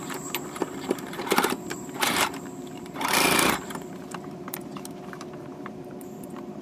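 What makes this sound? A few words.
sewing machine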